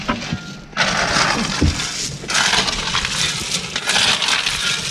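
Gritty crunching and scraping of stones or gravel, in three bursts of about a second each, over a low steady hum.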